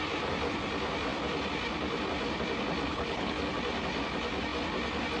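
1953 Chevrolet 5700 cab-over's inline-six engine running steadily and loudly just after catching, with a hand at the carburetor controlling it, in the truck's first attempt to run after sitting for decades.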